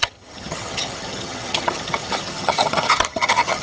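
Plastic clicks, rattles and light scraping from handling the opened light timer and plugging it in, with two sharp clicks at the start and a cluster of small clicks late on.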